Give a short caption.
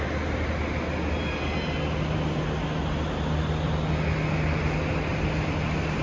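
Roosevelt Island Tramway cabin in motion.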